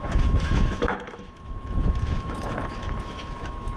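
Split firewood being tossed from a truck bed onto a loose pile, the pieces knocking together, with one sharp wooden knock about a second in.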